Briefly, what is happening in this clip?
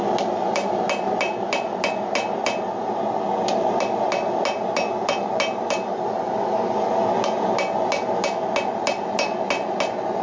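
Hand hammer drawing out the red-hot wrought-iron rein of a pair of tongs on an anvil.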